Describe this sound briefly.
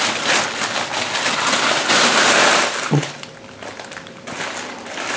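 Thin plastic shopping bag crinkling and rustling in irregular bursts as a cat wriggles and rolls inside it.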